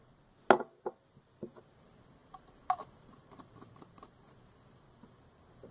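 A plastic spray bottle handled in rubber-gloved hands as its sprayer head is screwed on: a string of clicks and taps, the loudest about a second in, then a run of small ticks from the cap threads.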